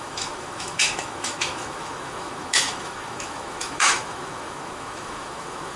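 Sharp plastic clicks and taps as the case of a Craftsman garage-door remote is handled, about five spread over the few seconds, the loudest about two-thirds of the way in, over a faint steady hiss.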